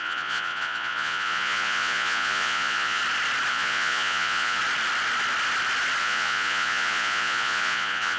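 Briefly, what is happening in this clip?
Autocross buggy racing at speed, heard from a roof-mounted camera: a loud, steady rush of wind and engine noise, with the engine's note rising and falling underneath as the throttle comes on and off.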